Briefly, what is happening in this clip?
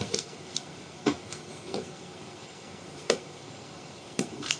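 Light metallic clicks and knocks of small metal parts being handled, about ten spread unevenly: a side gearbox mount being set onto chassis bolts.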